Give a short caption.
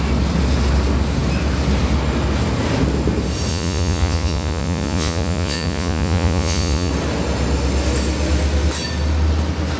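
Diesel-hauled freight train moving past, with a steady low rumble and wheels squealing at times in high thin tones.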